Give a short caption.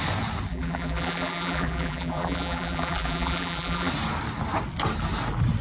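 A soapy sponge squeezed and wrung in a basin of sudsy dish water, giving a wet, hissing squelch of foam and running, dripping water.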